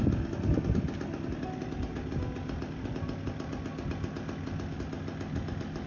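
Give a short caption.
Small motorcycle engine idling steadily with a fast, even beat.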